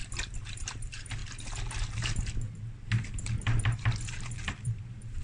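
Liquid sloshing inside the sealed sensor bottle of a Geometrics G-816 proton magnetometer as it is shaken and tilted by hand, an irregular run of splashes and light knocks.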